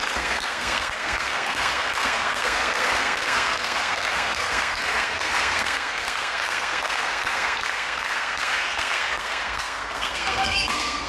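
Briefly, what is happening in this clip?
Spectators in a sports hall applauding, a steady mass of clapping between rallies of a badminton match.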